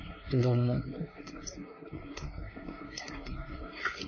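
A brief spoken sound about half a second in, then a few scattered light clicks of a computer mouse as layers are transformed in Photoshop.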